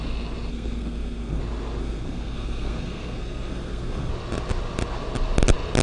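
Steady low hum of room tone, then a quick run of about six sharp clicks and knocks about five and a half seconds in.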